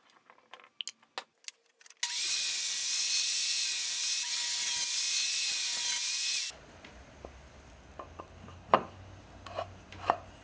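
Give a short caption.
Table saw ripping square ash stock to width.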